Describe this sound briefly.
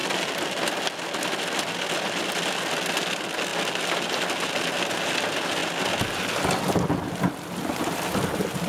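Heavy rain beating steadily on a car's roof and windows, heard from inside the car.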